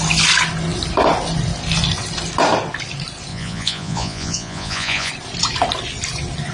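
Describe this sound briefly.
Kitchen tap running into a stainless steel bowl in a sink.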